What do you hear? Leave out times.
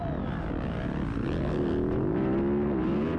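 Motocross dirt bike engine revving up and down, rising and falling in pitch as the bike accelerates and backs off around the track. It is heard close up from a camera mounted on the bike.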